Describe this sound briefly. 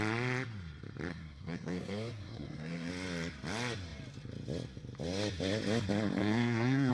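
Hercules 502 GS dirt bike's single-rotor Wankel engine being ridden hard, its pitch rising and falling over and over as the throttle is opened and closed.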